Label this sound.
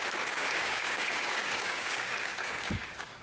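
audience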